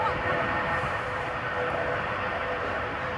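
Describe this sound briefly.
Jet airliner on its takeoff roll heard from well off the runway.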